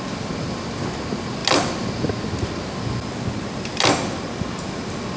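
Two sharp clicks, one about one and a half seconds in and another about two seconds later, over a faint steady hiss.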